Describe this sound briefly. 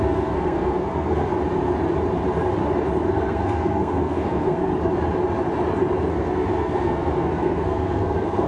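Steady roar of the gas-fired furnaces in a glassblowing shop, running without a break.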